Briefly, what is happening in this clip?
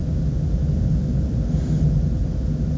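Steady low rumble of background noise with no speech.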